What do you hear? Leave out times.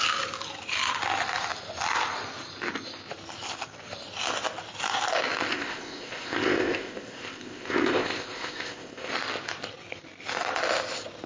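Crunching and chewing of hard charcoal lumps, bite after bite at irregular intervals.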